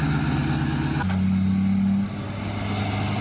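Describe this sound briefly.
Straight-piped Power Stroke diesel of a lifted Ford F-350 driving past under load, pulling a trailer carrying two pickups; the engine note steps up and down several times.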